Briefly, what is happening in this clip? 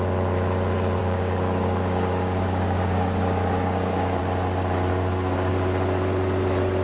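Diesel engine of a piece of heavy earthmoving equipment running at a steady speed, a deep even drone that keeps the same pitch throughout.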